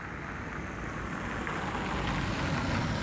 Sound effects > Vehicles
A car passing by in Tampere, Finland. Recorded on an iPhone 16's built-in microphone. This clip is recorded for the COMP.SGN.120 Introduction to Audio and Speech Processing course project work in Tampere University.